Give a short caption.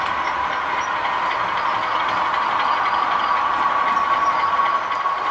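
Sound-fitted OO gauge model diesel locomotives running, the engine sound played by their DCC sound decoders through small onboard speakers: a steady diesel drone with a faint whine.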